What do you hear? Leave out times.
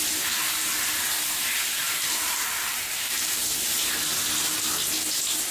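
Shower running: water spray hissing steadily, with many brief splashes and a level that rises and falls a little.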